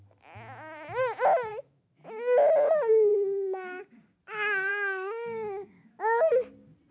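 Baby crying in four wails, the middle two long and held at a steady pitch, the last one short.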